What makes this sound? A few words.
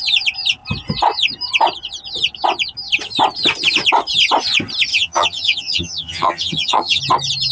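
chicken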